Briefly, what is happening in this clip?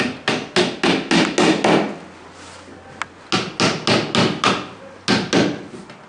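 A hammer tapping parts of a flat-pack wooden shoe cabinet together during assembly.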